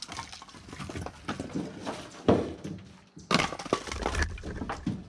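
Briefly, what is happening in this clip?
Split cherry firewood being thrown log by log out of a pickup bed, clattering onto a concrete driveway and onto the pile: irregular knocks and clacks, some single and some in quick clusters, with a few louder crashes.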